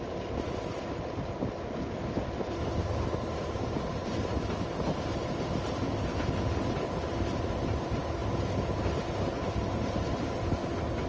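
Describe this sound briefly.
GM-EMD diesel locomotive of 1435 kW running along the line: steady engine sound with the wheels clattering over the rails.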